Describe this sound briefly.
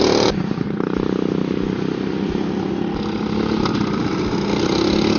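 Racing riding lawnmower engine running hard at high revs.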